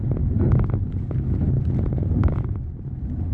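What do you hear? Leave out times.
Moving passenger train heard from inside the coach: a steady low rumble of wheels on rail, with scattered short clacks as the wheels pass over joints in the track.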